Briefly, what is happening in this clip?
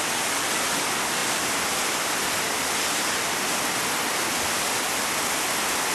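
Loud, steady rush of whitewater rapids, the river pouring over a steep drop between boulders and churning in the hole below.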